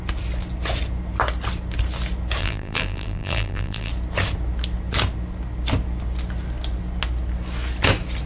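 Thick, pearly pink glitter slime being pressed, poked and stretched by hand, giving scattered soft crackles and little sharp pops, the loudest about a second in and near the end.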